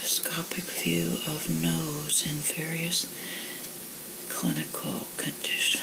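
A woman speaking softly, close to the microphone, in short whispery phrases, with light paper flicks and rustles from the pages of a glossy folded booklet being turned.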